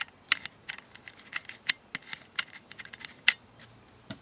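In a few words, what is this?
clicks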